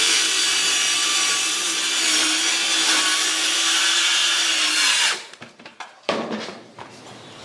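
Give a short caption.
Circular saw making a long cut through a sheet of plywood.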